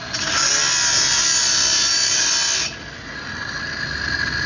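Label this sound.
angle grinder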